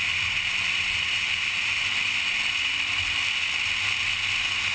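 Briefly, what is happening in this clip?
Honda Civic at speed on a race track: a loud, steady din of engine, wind and road noise, with the engine's pitch slowly rising and falling as it is driven.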